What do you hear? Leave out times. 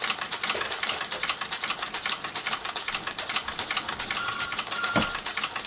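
Mamod SP7 twin sleeve-valve model steam engine running fast, a rapid, even ticking clatter of its exhaust beats and moving parts.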